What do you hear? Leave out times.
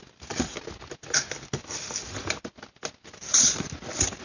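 Cardboard Pokémon TCG collection box being opened by hand: irregular rustling and scraping of cardboard flaps and packaging, with a few sharp snaps and taps.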